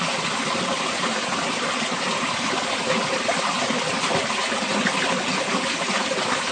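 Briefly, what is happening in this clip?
Small forest stream trickling and splashing steadily.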